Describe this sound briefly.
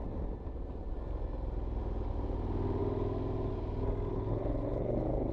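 KTM 1290 Super Adventure S V-twin engine under way, its pitch rising again and again as it accelerates out of bends and dropping at each gear change or roll-off, over a steady low rumble of wind noise.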